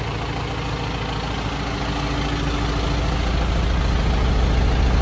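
Turbocharged John Deere diesel crate engine in a 1969 GMC 2500 pickup idling steadily, a low even rumble that grows gradually louder.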